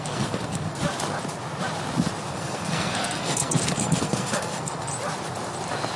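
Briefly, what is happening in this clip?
Footsteps on thin snow, soft and irregular.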